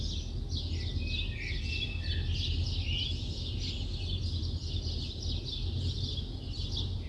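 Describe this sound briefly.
Many small birds chirping and twittering without pause over a steady low rumble of distant city traffic.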